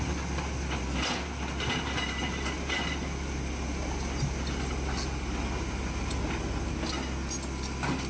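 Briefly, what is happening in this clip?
Tata Hitachi crawler excavator's diesel engine running steadily under load as its bucket digs into and turns over a pile of cement, sand and stone chips, with a few scraping knocks from the bucket.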